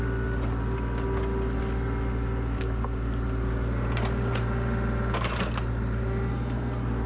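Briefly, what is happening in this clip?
Excavator engine running steadily while digging a trench, a low, even hum with scattered sharp knocks and clanks from the working machine.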